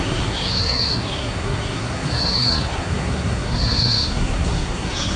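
A high, steady call repeated regularly, each note about half a second long and coming roughly every second and a half, with fainter short chirps between, over a low outdoor rumble.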